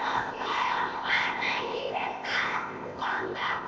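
A group of schoolchildren's voices declaiming loudly together in short shouted phrases with brief pauses between them.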